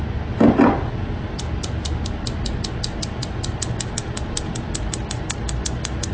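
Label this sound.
spice shaker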